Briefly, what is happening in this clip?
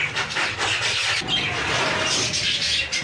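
Lutino Fischer's lovebirds chattering.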